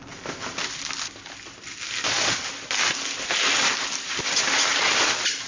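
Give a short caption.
A cardboard shipping box and packaging being opened: tape ripping, cardboard scraping and paper or plastic wrapping crinkling. The noise is dense and irregular.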